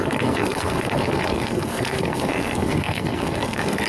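Wind rumbling on a handheld camera's microphone outdoors, with a few faint footsteps.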